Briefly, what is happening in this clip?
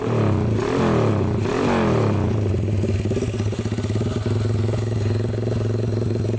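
Motorcycles with BSS aftermarket exhausts giving the 'helikopter' exhaust note, one clip after another. First an engine is revved up and down.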